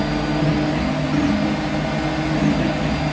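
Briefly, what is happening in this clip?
Home-built CoreXY 3D printer running a print: the stepper motors whine in tones that shift up and down as the print head changes moves, over a steady fan hum.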